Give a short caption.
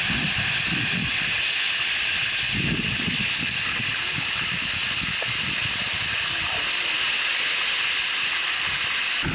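Whole needlefish frying in shallow oil on a large flat pan, with loud, steady sizzling.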